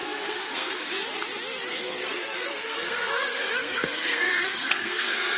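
Several small nitro engines of RC buggies revving, their high-pitched whine rising and falling as the cars race, with a sharper rev climbing about three and a half seconds in.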